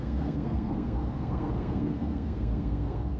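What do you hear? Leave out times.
Steady low rumble with a faint hum through it: the background drone of a large indoor exhibition hall.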